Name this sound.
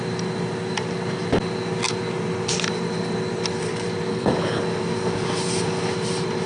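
hum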